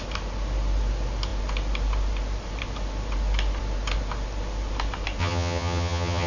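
Irregular light clicks of a computer keyboard and mouse being worked, a few at a time with short gaps, over a steady low hum.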